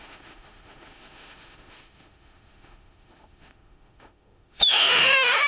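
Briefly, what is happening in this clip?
Weco 'Tolle Lola' whistling firework going off.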